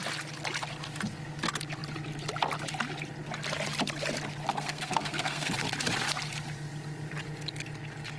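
Water splashing and trickling in small irregular bursts, over a steady low motor hum.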